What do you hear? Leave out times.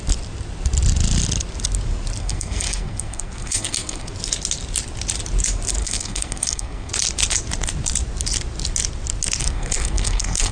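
Close-miked tapping and handling of a metal wristwatch and its steel link bracelet: irregular sharp clicks and light metallic clinks. They come thickly in two spells with a sparser stretch between.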